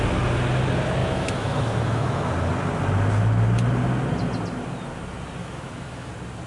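A vehicle engine idling close by: a steady low hum that swells a little about three to four seconds in, then eases and quietens. A few faint, short high chirps sound near the middle.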